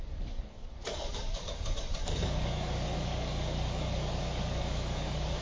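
Generac 22kW air-cooled home standby generator starting: the starter cranks for about a second and a half, the engine catches about two seconds in, then settles into a steady run at 3600 RPM.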